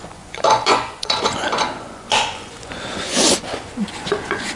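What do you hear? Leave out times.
A few light clicks and clinks of metal gearbox parts being handled, with short rustles.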